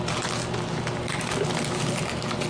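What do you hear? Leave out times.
A thin cardboard shipping box being opened and the small retail software box handled.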